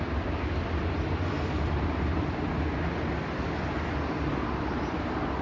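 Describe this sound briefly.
Steady low background rumble with a faint even hiss above it.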